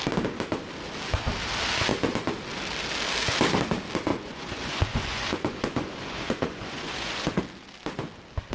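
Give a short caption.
Aerial fireworks bursting in a fast, irregular string of sharp bangs, with a steady hiss between them and a short lull before a last cluster of bangs.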